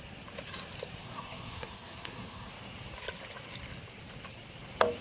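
Wood campfire crackling with scattered small pops, under a low rumble from a pot of boilo coming to a hard boil on the grate. Two sharp knocks with a short ring near the end.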